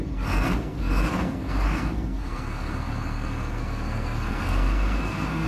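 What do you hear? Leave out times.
IC school bus running.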